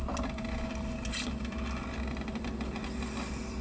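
A steady low rumble of background ambience with a faint hum, broken by a few soft clicks.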